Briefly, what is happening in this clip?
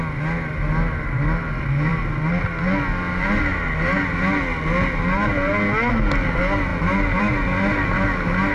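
Snowmobile engine under throttle in deep snow, its pitch rising and falling again and again as the rider works the throttle.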